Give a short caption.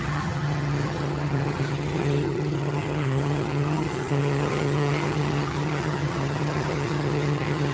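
A field of dirt modified race cars at racing speed, their V8 engines running loud and continuous.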